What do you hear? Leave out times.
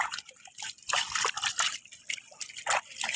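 Small live fish flapping and wriggling in a wet mesh net, giving many short scattered splashes and wet patters.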